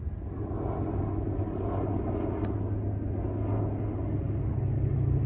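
A golf club striking the ball with one sharp click, over a steady low engine drone that grows louder and rises slightly in pitch near the end.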